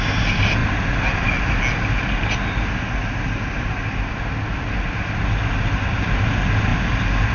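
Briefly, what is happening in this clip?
Steady rush of airflow buffeting the camera microphone during a paraglider flight, a low rumbling wind noise, with a faint high tone coming and going over it.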